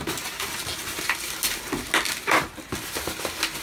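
Latex 260 modelling balloons being twisted and handled, rubbing and squeaking against each other, with a string of short sharp snaps. The loudest snap comes about two and a half seconds in.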